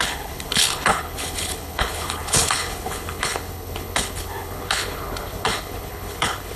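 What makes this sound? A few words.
hatchet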